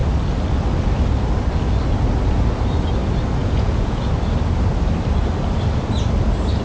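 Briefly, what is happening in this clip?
Outdoor garden ambience: a steady low rumble and hiss.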